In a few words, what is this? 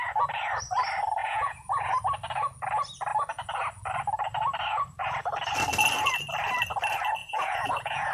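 waterhen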